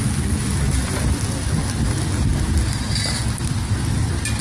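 Chicken sizzling in a wire grill basket over charcoal, with a few sharp crackles, under an uneven low rumble of wind on the microphone.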